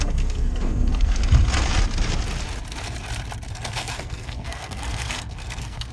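Thin black plastic mailing bag crinkling and rustling in irregular crackles as it is pulled open by hand around a cardboard shoebox.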